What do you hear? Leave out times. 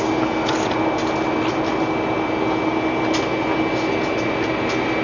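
Steady machine drone with a low hum and a thin, steady high whine over it, plus scattered light clicks, from ground equipment running beside a parked Antonov An-24 turboprop whose propellers are stopped.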